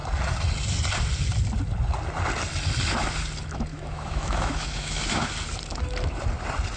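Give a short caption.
Carpets being washed by hand in a river: water sloshing.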